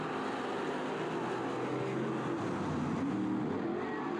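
A pack of dirt-track street stock race cars running together, many engines at once, loud and steady. Their engine notes rise and fall as the drivers get on and off the throttle through the turn.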